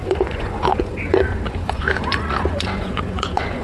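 Close-up chewing of pieces of baked clay saucer, with sharp crunches at irregular intervals.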